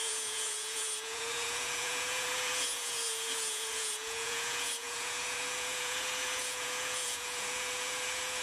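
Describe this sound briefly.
Angle grinder running with an abrasive disc, grinding a water buffalo horn karambit blank: a steady motor whine over a constant gritty hiss.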